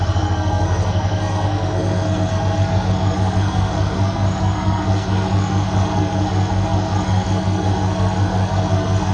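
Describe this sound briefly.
Bendix front-loading washing machine on its 1000 rpm final spin with an unbalanced load: a steady motor hum and drum whir.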